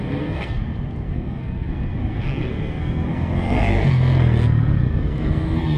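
Dirt bikes racing around an enduro track. From about three seconds in, one bike's engine grows louder, revving up and down as it comes closer.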